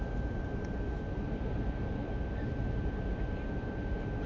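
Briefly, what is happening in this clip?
Steady roar of engines and airflow inside a passenger aircraft's cabin during descent, with a constant high whine over it.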